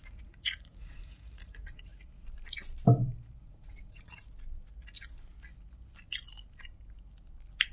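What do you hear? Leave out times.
Close-up chewing and wet mouth smacks of a person eating chicken biryani by hand.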